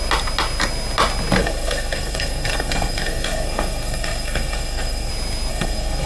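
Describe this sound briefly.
Light, sharp plastic clicks and taps from a laptop's bottom case as its back cover is worked loose with hands and a small tool.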